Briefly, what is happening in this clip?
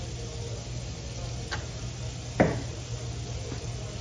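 Kitchen faucet running a thin stream of water into a stainless steel sink.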